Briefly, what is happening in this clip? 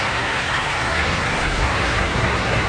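Audience applauding.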